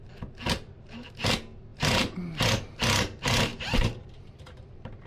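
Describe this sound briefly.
Cordless drill-driver backing a long screw out of an old fluorescent light fixture's mounting.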